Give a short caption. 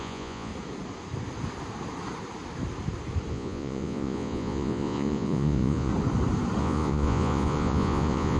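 Ocean surf washing ashore in waves that swell and fade, with wind buffeting the microphone.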